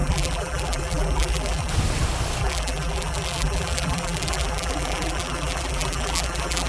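Water gushing through the leaky wooden gates of a canal lock and splashing into the emptying chamber, a steady rushing, with a low rumble underneath and a brief louder thump right at the start.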